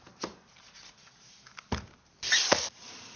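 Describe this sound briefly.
Unboxing handling noise.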